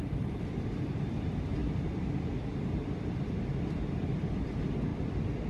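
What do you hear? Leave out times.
Steady low rumble inside an airliner cabin on final approach: jet engines and rushing air, with no change in pitch or level.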